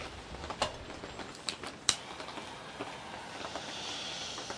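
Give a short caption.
Heavy rain pattering on a tent, countless drops ticking irregularly on the fabric.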